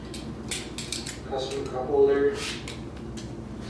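Vinyl upholstery sheet rustling and crinkling in short bursts as it is handled and stretched, with a voice heard briefly in the middle.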